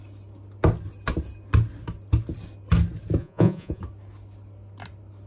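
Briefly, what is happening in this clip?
Hands handling soft bread dough on a silicone pastry mat.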